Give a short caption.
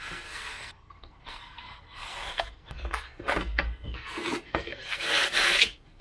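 Depron foam wing and aileron pieces sliding and rubbing against a wooden tabletop under the hands, in a run of scraping strokes with a few light taps.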